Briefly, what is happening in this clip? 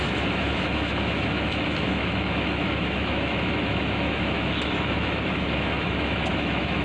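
Komatsu PC160LC-8 hydraulic excavator's diesel engine idling steadily, with a few faint clicks over it.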